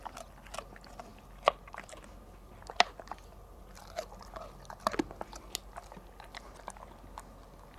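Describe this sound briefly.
Golden retriever chewing a dried pig ear.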